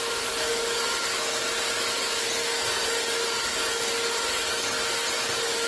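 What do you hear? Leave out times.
Black+Decker electric hand mixer running, its beaters whipping mashed potatoes in a metal pot.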